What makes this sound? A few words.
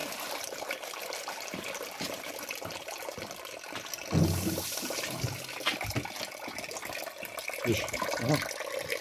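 pouring liquid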